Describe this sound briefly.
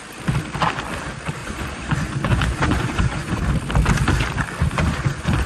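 Mountain bike riding over a rough dirt trail.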